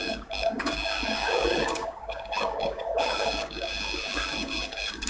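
Steady electrical hum with a high, multi-tone whine over faint room noise, and a few faint ticks.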